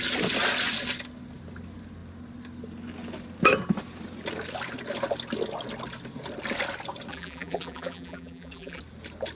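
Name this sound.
liquid pouring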